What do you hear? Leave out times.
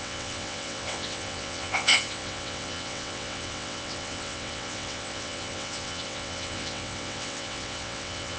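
Pieces of coated chicken thigh (karaage) frying in hot oil in a frying pan: a steady sizzle.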